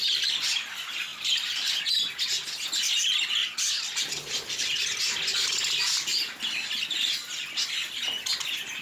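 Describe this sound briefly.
A flock of budgerigars chattering, with many overlapping chirps and squawks running on without a break.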